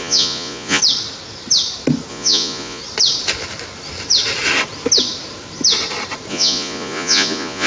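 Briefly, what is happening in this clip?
A knife blade knocking rapidly against a cardboard lid: a short run of sharp knocks.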